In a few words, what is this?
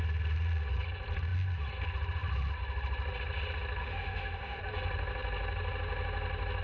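motorcycle engine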